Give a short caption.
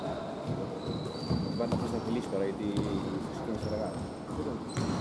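A basketball game in a large gym: the ball bouncing on the wooden floor, short high squeaks of shoes on the court, and players calling out, all echoing in the hall.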